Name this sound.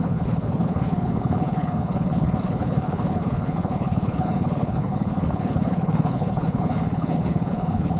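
boat engine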